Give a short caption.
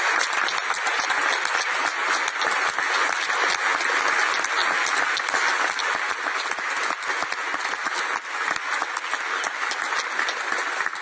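A chamber full of legislators applauding.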